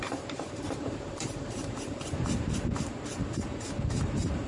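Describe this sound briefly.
Small brass wire brush scrubbing the plastic housing half of a Makita DDF446 cordless drill clean, in quick back-and-forth scratchy strokes.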